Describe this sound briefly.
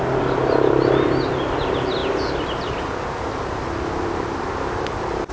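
Honey bee swarm buzzing as it hangs clustered on a tree branch.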